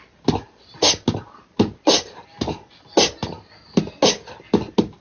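An uneven run of short, sharp clicks or knocks, about two a second, with silence between them.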